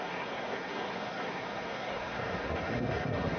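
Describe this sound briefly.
M1 Abrams tank running at idle: a steady machine hum with a high whine, typical of its gas-turbine engine. Several louder rushing surges come and go.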